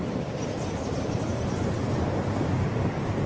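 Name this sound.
wind noise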